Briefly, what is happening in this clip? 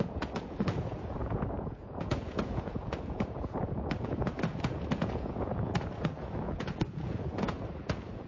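A vedikettu fireworks barrage.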